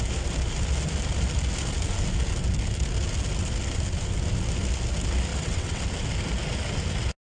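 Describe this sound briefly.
Steady rumble of a car driving on a rain-soaked road, heard from inside the cabin, with heavy rain on the windshield.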